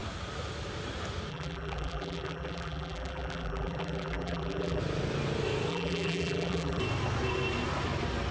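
Steady road traffic noise, swelling as a vehicle passes about two-thirds of the way through.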